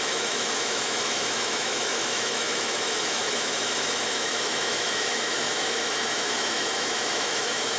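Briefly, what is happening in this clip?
Dumore toolpost grinder running steadily at high speed.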